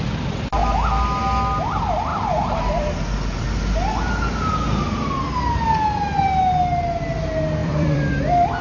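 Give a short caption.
Heavy road traffic with vehicle engines running.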